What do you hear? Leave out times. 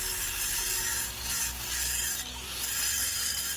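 Electric angle grinder running with its abrasive disc grinding steel: a steady motor whine with a harsh scraping grind, broken by a few short dips in the sound.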